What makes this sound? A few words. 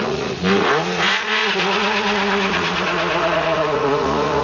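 rally car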